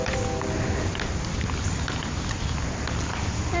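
Small child's inline skates rolling on asphalt: a low rumble of the wheels with faint, irregular clicks and scuffs, about two or three a second, as she strides, mixed with the footsteps of someone walking alongside.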